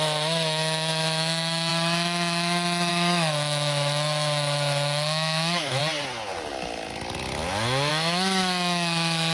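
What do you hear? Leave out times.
Stihl chainsaw at full throttle cutting through a pine log, its engine note held high and sagging slightly as the bar bites.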